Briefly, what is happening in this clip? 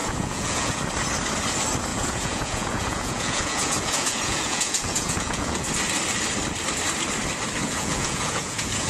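Trains running side by side at speed: the steady running noise of wheels on rail, recorded from a moving train with wind on the microphone.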